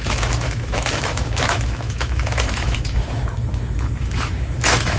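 Small plastic zip bags of diamond-painting drills crinkling and rustling as they are handled and stacked, in a run of short crackles with one sharper click about one and a half seconds in.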